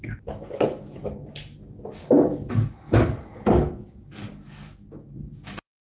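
Milk poured from a carton into a stainless steel saucepan, splashing and glugging, with a series of sharp knocks from handling the carton and pan, the loudest about halfway through; the sound cuts off abruptly near the end.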